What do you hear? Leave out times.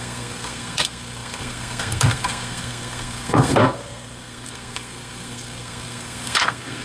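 Sharp, separate clicks and snaps of small wire cutters cutting and stripping a thin insulated wire lead, with light knocks of handling.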